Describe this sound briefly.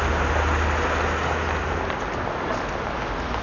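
City street traffic.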